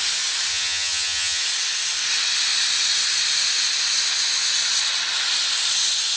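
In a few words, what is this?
steam locomotive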